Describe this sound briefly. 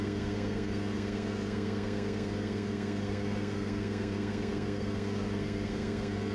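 Paramotor engine and propeller running at a steady throttle in flight, a constant unchanging drone heard from on board.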